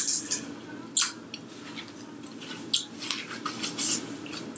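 Close-miked chewing of a crisp deep-fried egg roll: a run of short, irregular crackly and wet mouth sounds.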